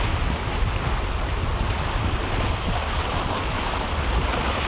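Wind buffeting the microphone over ocean surf washing against the jetty's rocks: a steady rushing noise, heaviest in the low rumble.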